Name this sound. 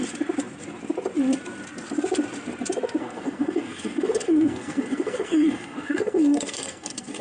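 pigeon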